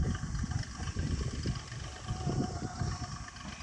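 A tractor running slowly at a distance, heard as an uneven low rumble with a faint thin whine about two seconds in.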